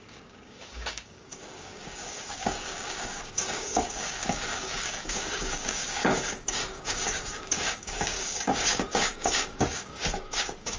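A spatula stirring melted butter into crushed digestive biscuit crumbs in a stainless steel bowl. The mixing starts about one and a half seconds in as a steady crackly hiss, then grows busier from about three and a half seconds in, with repeated scrapes and clicks of the spatula against the metal bowl.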